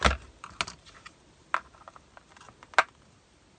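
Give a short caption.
Handling of craft materials: irregular small clicks, taps and light rustling as a metal nameplate frame and split pins are worked against a cardboard journal cover on a cutting mat.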